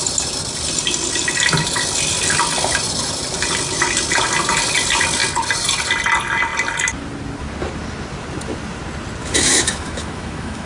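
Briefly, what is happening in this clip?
Thin stream of hot water trickling and dripping onto a paper filter in a pour-over coffee dripper, rinsing the filter.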